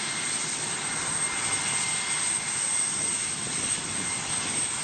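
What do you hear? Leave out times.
PZL W-3A Sokół helicopter's twin turboshaft engines running on the ground with the rotors turning: a steady high turbine whine over the constant noise of the rotors.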